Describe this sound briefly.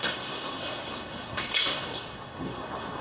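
Metal kitchen utensils clinking.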